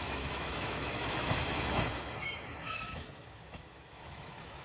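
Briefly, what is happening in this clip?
KiHa 47 diesel railcar pulling into a station: wheel and brake squeal with rolling noise as it comes in.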